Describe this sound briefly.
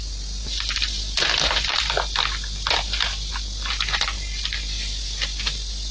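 A plastic packet of meatball flour mix crinkling as it is handled and tipped to pour flour into a bowl.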